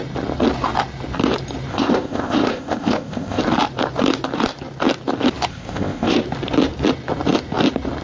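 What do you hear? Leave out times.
Repeated crisp bites into dry, crumbly, powdery 'cookie' blocks.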